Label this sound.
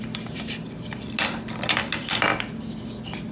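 wooden puzzle pieces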